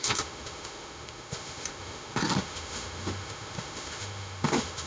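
Ignition coil packs being wiggled and pulled out of the spark plug wells of a 2.7-litre Toyota four-cylinder engine: three short clicks, about two seconds apart.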